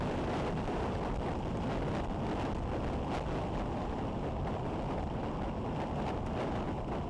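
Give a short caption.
Loud, steady wind rushing over the microphone of a camera on a moving motorcycle, with the motorcycle's running and road noise beneath it.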